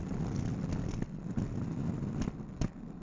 E Congress St, Detroit, MI, USA - USA Luggage Bag Drag 1
Recorded as part of the 'Put The Needle On The Record' project by Laurence Colbert in 2019.
Michigan, United States, 16 September 2019